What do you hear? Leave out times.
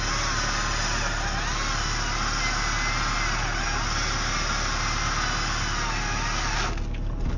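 A motor running steadily.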